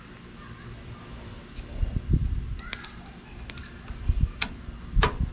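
A few scattered clicks and knocks of a screwdriver working the cover screws on a Honda Helix scooter's front brake master cylinder reservoir, the sharpest two near the end.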